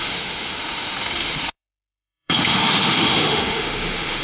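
Tractor diesel engine running steadily. About halfway the sound cuts out completely for under a second, then comes back louder with a couple of sharp clicks and gradually settles.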